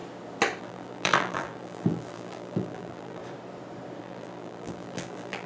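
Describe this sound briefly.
Scattered knocks and clinks of kitchen work: a knife striking a cutting board as limes are cut, with utensils and dishes clattering.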